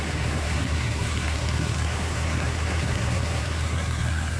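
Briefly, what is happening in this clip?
A large engine running steadily at a constant speed, a deep even hum that doesn't change in pitch or loudness.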